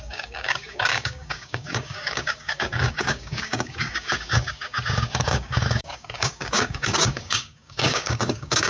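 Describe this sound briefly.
Utility knife blade cutting and scraping through the thin wall of a plastic drink bottle.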